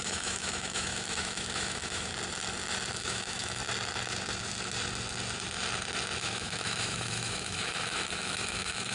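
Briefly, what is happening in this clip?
Stick (SMAW) welding arc crackling steadily as an electrode is run vertically up a steel plate onto its backing strip, with a steady hum underneath.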